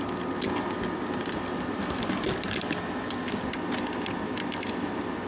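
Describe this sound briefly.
Handling noise: a scatter of light clicks and knocks as cardboard ammunition boxes are picked up, moved about and set down, with the camera being handled.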